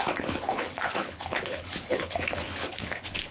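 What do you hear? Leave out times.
Pit bull chewing and swallowing boiled loach close to the microphone: irregular wet smacking and chomping, coming in bursts with short pauses.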